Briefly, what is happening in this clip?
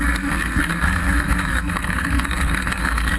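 Riding noise picked up by a downhill mountain bike's low-mounted action camera: wind buffeting the microphone and knobby tyres rolling over a rocky dirt track, a steady deep rumble with small jolts.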